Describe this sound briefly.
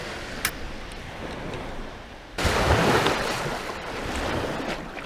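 Shallow Gulf surf washing, with wind buffeting the microphone.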